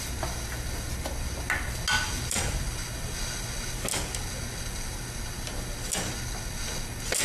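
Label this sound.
switch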